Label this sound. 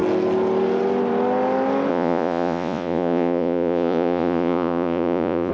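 race car engine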